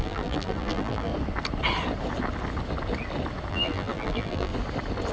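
Steady low rumble of wind on the microphone, with a few small sharp clicks, twice, as a cooked sea snail is handled and eaten off its shell.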